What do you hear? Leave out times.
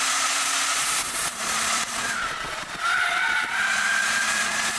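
Wind rush and tyre roar from a BMW M235i at speed on track, picked up by a camera mounted on the car's flank by the front wheel, with a low steady drone underneath.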